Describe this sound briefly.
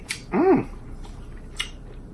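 Scattered small cracks and clicks of snow crab leg shells being broken apart and the meat picked out by hand, mixed with chewing sounds.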